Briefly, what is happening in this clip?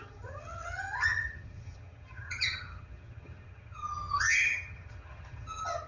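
Male Alexandrine parakeet calling to the female in a string of short squawks and chattering calls that slide up and down in pitch.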